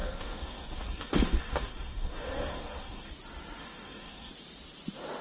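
Mountain bike rolling over a leaf-covered dirt trail: tyre rustle and crunch, with a sharp knock from the bike about a second in and a couple of smaller ones soon after. A steady high-pitched hum runs underneath.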